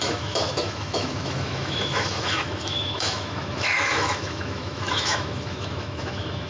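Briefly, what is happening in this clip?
A spatula stirring watery okra masala curry in a frying pan: about a dozen separate scrapes and knocks against the pan.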